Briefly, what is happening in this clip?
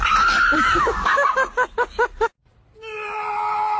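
Dogs screaming and yelping in a scuffle, ending in a quick run of about five short rising-and-falling yelps.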